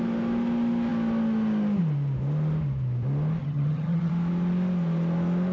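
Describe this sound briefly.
Saloon stock car's racing engine heard from inside the stripped cockpit, running hard with its pitch repeatedly dropping and climbing back as the throttle is lifted and reapplied.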